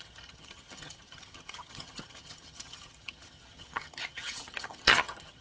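A hardcover picture book being shaken by hand: a run of soft paper rustles and small clicks from the pages and cover. A louder rustle about four and a half seconds in as a page is turned.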